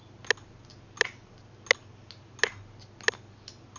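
Computer mouse button clicked in an even rhythm, five sharp clicks about 0.7 s apart (roughly 86 beats a minute). They are taps on FL Studio's tempo tapper, setting a slow boom-bap tempo.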